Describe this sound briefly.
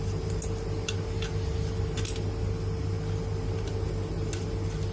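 Scattered light metallic clicks and clinks as a small flat spanner and steel nosepieces are handled at the head of a hand riveter.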